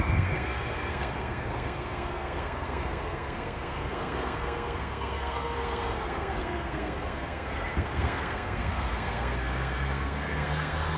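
Race convoy vehicles, team estate cars and a van, driving slowly past one after another, their engines running at low revs. About six seconds in, a tone drops in pitch as one vehicle goes by, and another car's engine hum grows louder near the end.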